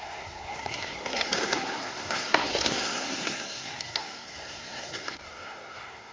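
Downhill mountain bike coasting past on a dirt track, its rear hub's freewheel ratchet buzzing as a rapid clicking, loudest about one and a half to two and a half seconds in and then fading.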